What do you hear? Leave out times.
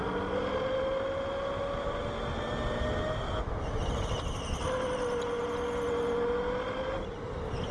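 Electric go-kart at racing speed.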